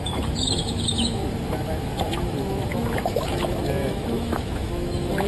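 Canoe moving on a still river, with faint paddle knocks and water sounds. A faint tune of steady held notes that step from pitch to pitch runs underneath, and a short high chirp comes about a second in.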